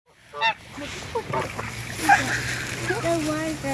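Domestic geese honking: one loud honk just under half a second in, followed by more scattered calls.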